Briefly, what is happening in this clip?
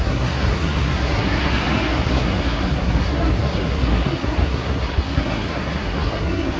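Steady outdoor background rumble, heaviest in the low end.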